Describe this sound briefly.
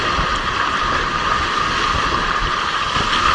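Water rushing and splashing past the hulls of a small sailing catamaran under way, with wind buffeting the microphone as a low rumble. A steady high hum runs underneath.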